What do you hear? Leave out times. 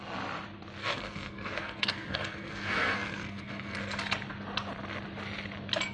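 Hex key clicking and clinking against a screw and the metal folding clamp of an electric scooter's stem while the screw is turned to tighten the loose stem.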